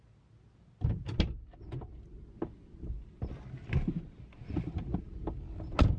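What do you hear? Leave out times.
A person climbing into a car's driver seat.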